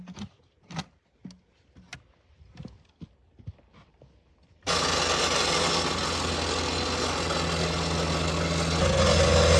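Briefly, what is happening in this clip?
Footsteps crunching on frozen soil in a trench, irregular steps.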